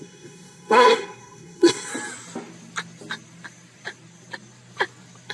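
A car horn gives one short blast about half a second in, over a low steady hum. A second later comes a sudden loud burst of noise, then a few faint, irregular taps.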